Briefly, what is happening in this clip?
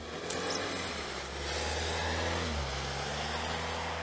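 A motor vehicle passing.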